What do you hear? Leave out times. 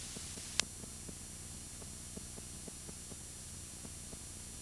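Steady low hum and faint hiss of a blank stretch of VHS videotape between recordings.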